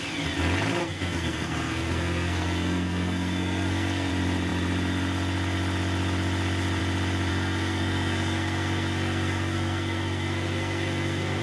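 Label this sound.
car engine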